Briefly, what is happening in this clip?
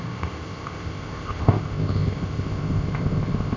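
Distant off-road quad engines running over a sandy track.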